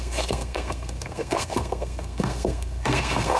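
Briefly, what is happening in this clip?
Old hardcover journals being handled and shuffled on a wooden tabletop: covers sliding and scraping against each other and the boards.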